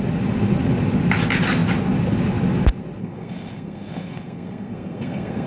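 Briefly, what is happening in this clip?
A few light clinks and knocks of kitchen utensils and dishes.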